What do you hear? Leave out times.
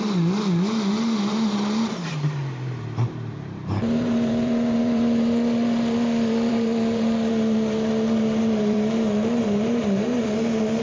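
Modified diesel pickup truck engines running at full throttle while pulling a weight-transfer sled. The engine note holds high with a pitch that wavers up and down.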